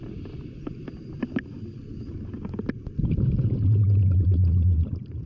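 Underwater scuba sound: a diver's exhaled breath bubbling out of the regulator, a loud low rumbling burble from about two and a half seconds in that lasts a couple of seconds, with scattered sharp clicks before it.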